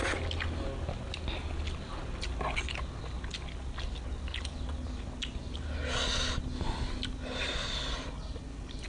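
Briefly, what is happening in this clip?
Close-up eating sounds of spicy fried instant noodles: slurping noodles off a spoon and chewing.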